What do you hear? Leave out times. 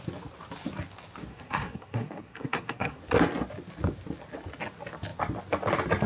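Cats scrabbling and tussling on a felt cat bed: irregular soft thumps, rustles and scratches of paws and bodies on felt.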